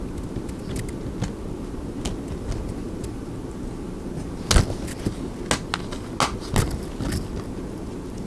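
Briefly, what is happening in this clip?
Plastic DVD case and discs being handled.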